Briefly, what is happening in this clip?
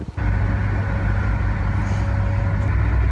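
Passenger train heard from inside the carriage while moving: a steady low rumble.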